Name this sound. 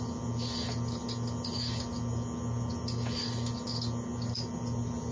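carrot prep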